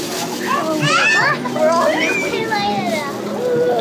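Children's voices shouting and calling out over one another, with a loud high-pitched squeal about a second in.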